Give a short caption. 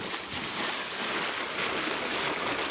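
Water rushing and splashing at a sailing yacht's bow as it moves through the sea, with wind buffeting the microphone.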